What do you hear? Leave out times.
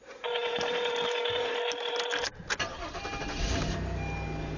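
Phone ringback tone heard through a smartphone's speaker: a few clicks.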